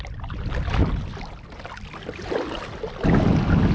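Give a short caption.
Kayak on a lake: paddle splashes and water lapping at the plastic hull.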